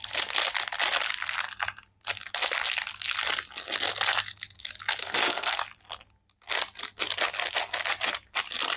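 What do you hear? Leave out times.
Plastic lollipop wrapper crinkling and tearing as it is handled and opened.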